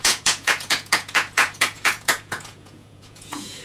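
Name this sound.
tapping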